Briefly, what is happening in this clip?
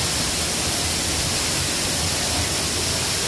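Steady rushing water of a waterfall: an even, unbroken wash of noise with no breaks.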